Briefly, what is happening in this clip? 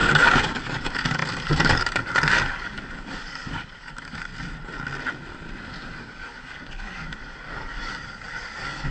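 Ice canoe travelling on the river, with wind buffeting the microphone.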